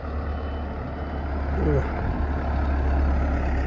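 Road traffic at night: a car's engine and tyres making a steady low rumble as it passes close by, a little louder from about two seconds in.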